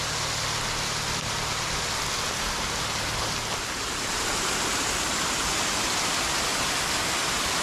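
Small waterfall and the creek below it rushing, a steady even hiss. A faint low hum underneath fades out about two seconds in.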